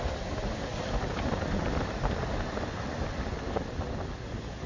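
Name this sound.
ocean waves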